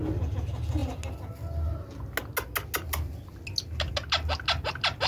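A series of short, sharp clicks: five about two and a half seconds in, then a faster run of about a dozen near the end. A single knock comes at the start, over a low rumble.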